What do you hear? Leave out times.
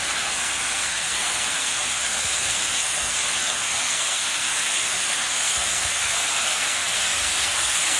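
Small artificial waterfall splashing into a rock pond: a steady rush of falling water, growing gradually louder.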